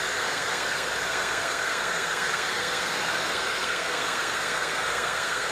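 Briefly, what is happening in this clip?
Sandblasting nozzle blasting copper slag abrasive with compressed air against a narrow boat's hull, stripping paint and filler.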